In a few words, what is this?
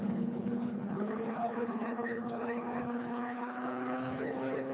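race car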